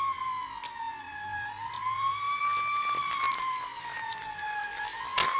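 A siren wailing, its pitch slowly rising and falling about every three seconds, with a few sharp knocks near the end.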